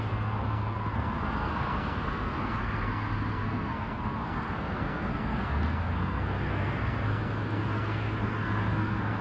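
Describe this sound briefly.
Road traffic passing, with tyre noise.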